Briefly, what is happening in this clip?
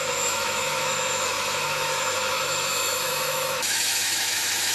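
Bench grinder motor running with a steady hum while a hardened steel knife blade, made from an old file, is ground against the wheel with a hiss.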